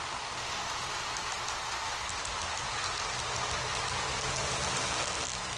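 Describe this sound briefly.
HO scale model train running past on its track: a steady rumble with quick, light clicks of the wheels over the rail joints.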